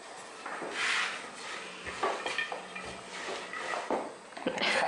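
Wooden rolling pin rolling and rubbing over floured dough on a wooden pastry board, with scattered light knocks of wood on wood. The sounds grow loudest near the end.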